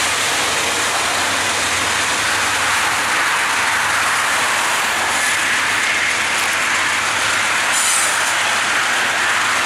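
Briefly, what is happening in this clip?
Amtrak Auto Train's bilevel Superliner passenger cars rolling past: a steady rumble and rush of steel wheels on rail, broken by a few sharp clicks.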